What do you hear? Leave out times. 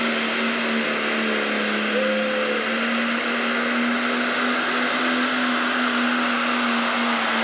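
International 1066 pro stock pulling tractor's turbocharged diesel engine running hard under load as it drags the weight-transfer sled.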